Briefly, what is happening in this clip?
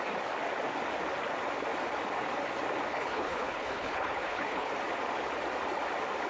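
Shallow, rocky mountain river flowing over and between stones: a steady, unbroken rush of running water.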